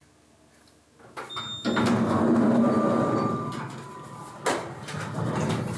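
Elevator's sliding doors running after a silent start, beginning about one and a half seconds in, with a sharp knock partway through and another about four and a half seconds in.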